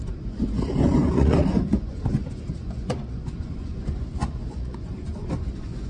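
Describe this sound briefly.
Cardboard box being cut open and unpacked: scissors cutting the packing tape, cardboard and packing being pulled and rustled, with a few sharp knocks, over a steady low rumble.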